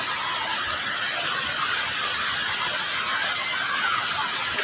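Steady, even high-pitched hiss of outdoor background noise, with no distinct events.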